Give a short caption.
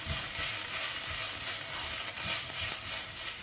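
Fried rice with leftover chicken and vegetables sizzling in oil in a non-stick pan, stirred and tossed by a silicone spatula, with the soft scrape of the spatula strokes through the steady sizzle.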